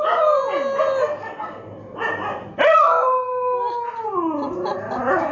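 Dog howling in long drawn-out notes, twice; the second howl holds and then slides down in pitch.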